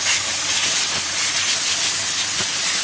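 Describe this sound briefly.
Compressed-air blow gun hissing steadily as it blows dust out of a truck filter, fed by a coiled air hose from the truck's air system. A diesel truck engine idles underneath.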